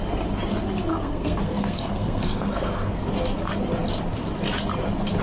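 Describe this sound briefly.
Eating by hand: fingers mixing rice and curry on metal plates, with soft wet squishes, scattered small clicks and some chewing, over a low steady hum.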